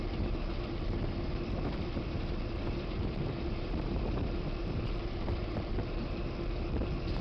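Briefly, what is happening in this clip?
Diesel locomotive running along the track, heard from its outside walkway: a steady engine drone with a constant hum, the rumble of the wheels on the rails, and wind on the microphone.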